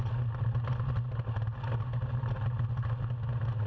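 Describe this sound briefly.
Iceboat runners sliding over lake ice at speed: a steady low rumble carried through the hull, with many small clatters from bumps in the ice.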